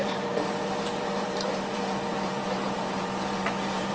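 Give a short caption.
Mobile crane's engine running with a steady hum while it holds a boat in slings.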